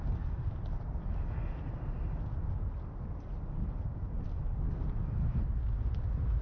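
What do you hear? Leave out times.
Steady low wind rumble buffeting an action camera's microphone during a walk outdoors, with a few faint ticks scattered through it.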